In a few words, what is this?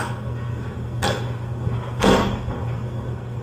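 washer door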